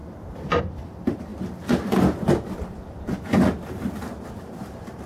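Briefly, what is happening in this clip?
A knife slits the packing tape on a cardboard box, with the cardboard scraping and knocking under the blade and hands.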